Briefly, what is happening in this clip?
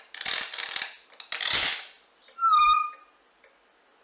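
African grey parrot vocalising.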